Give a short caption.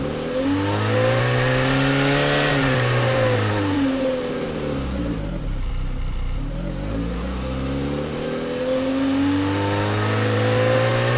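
Car engine recording resynthesized by the AudioMotors plug-in in RPM mode, revving up and back down as the target RPM is swept. There are three revs.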